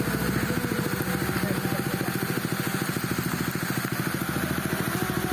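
Motorcycle engine running steadily close by, a fast even beat of firing pulses with no revving.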